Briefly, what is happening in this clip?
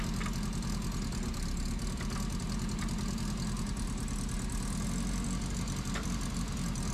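Turbocharged Ford Zetec four-cylinder engine idling steadily.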